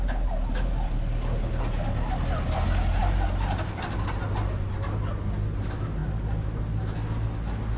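City street traffic: a motor vehicle's engine rumbling low and steadily close by, with people talking in the background during the first half.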